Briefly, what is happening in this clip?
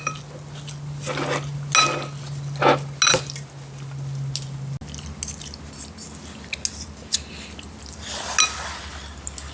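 Chopsticks tossing wild tree shoots in a sesame vinegar-miso dressing, clicking and tapping against the bowl at irregular intervals with soft squelchy mixing between the taps.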